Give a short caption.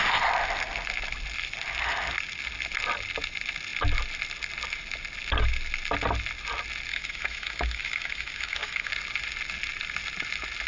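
Muffled underwater sound heard through a waterproof camera housing.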